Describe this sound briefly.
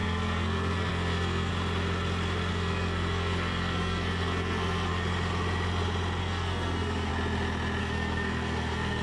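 Mahindra tractor's diesel engine running at a steady working speed while pulling a box blade through dirt, its pitch shifting slightly now and then.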